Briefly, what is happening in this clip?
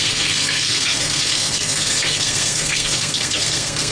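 Cheese-filled dough pastries shallow-frying in hot vegetable oil, a steady sizzle and crackle with a few clicks of metal tongs.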